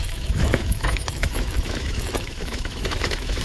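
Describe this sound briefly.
Mountain bike rattling over a rough dirt trail strewn with dry leaves: irregular knocks and clatter from the bike as the tyres roll over bumps, over a steady low wind rumble on the microphone.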